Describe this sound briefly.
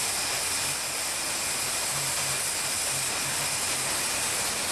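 Steam boiler's pop-off safety valve lifting at about 135 psi and venting steam with a loud, steady hiss.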